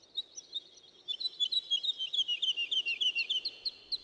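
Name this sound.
songbird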